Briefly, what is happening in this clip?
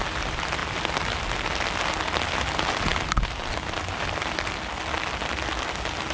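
Steady rain pattering on a surface.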